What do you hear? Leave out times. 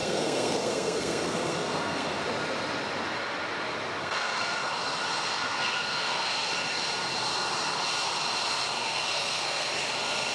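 Lockheed Martin F-22 Raptor's twin Pratt & Whitney F119 turbofan engines running at taxi power: a loud, steady jet roar with high-pitched whine tones.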